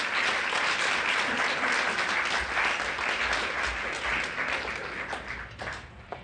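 Audience applauding, beginning abruptly and dying away over the last couple of seconds.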